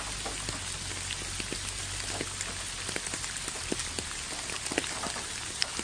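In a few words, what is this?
rain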